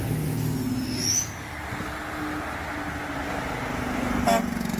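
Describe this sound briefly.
Heavy diesel trucks driving in road traffic.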